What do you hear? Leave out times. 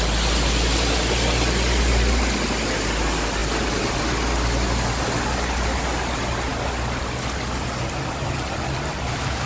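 Vehicles driving through floodwater on a street, their engines humming as water sloshes around their wheels, over a steady wash of rain and water noise.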